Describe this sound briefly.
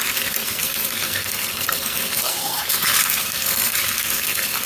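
Water running steadily from a lab sink faucet into a glass 250 mL Erlenmeyer flask and splashing into the sink basin.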